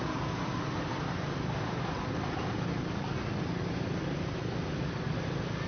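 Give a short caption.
Steady background rumble and hiss with no distinct events, plus a thin, steady high whine.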